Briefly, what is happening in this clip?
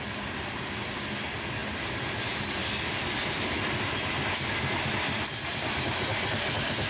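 Coal hopper cars of a freight train rolling past: a steady, loud rumble of steel wheels on the rails, with repeated clicks as the wheels pass over the track.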